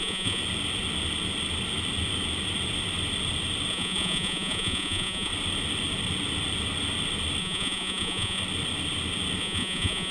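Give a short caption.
Steady rush of air inside an indoor vertical wind tunnel (freefall simulator), the fan-driven airflow blowing past the camera microphone, with a high hiss over a low rumble.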